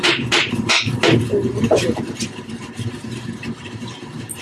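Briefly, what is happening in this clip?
Hammer driving a nail into a wooden 2x4 frame.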